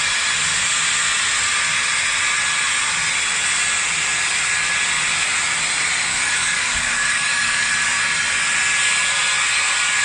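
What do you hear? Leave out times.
Hair dryer blowing steadily.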